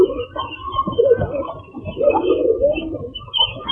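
Domestic pigeons cooing continuously in a crowded coop, with chicks peeping over the top.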